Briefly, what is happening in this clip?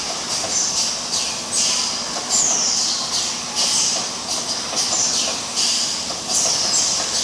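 Automatic jar filling and capping line running.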